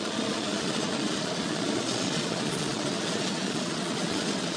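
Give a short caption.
Claas Jaguar 980 self-propelled forage harvester running under load, chopping standing corn for silage with its Orbis row header and blowing the chopped crop through its spout: a steady, loud machine drone with a hissing rush over it.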